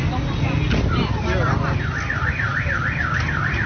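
A vehicle anti-theft alarm warbling: a tone sweeping up and down about three times a second, starting about two seconds in, over steady low background noise.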